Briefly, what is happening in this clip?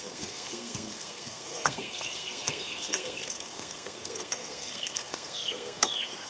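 Footsteps and light knocks on a corrugated tin roof, with birds chirping.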